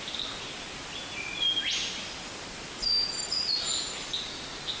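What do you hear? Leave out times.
Steady rush of a small waterfall splashing into a pool.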